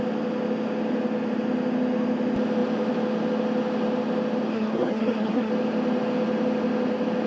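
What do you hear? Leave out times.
Aircraft noise from an RAF Voyager tanker.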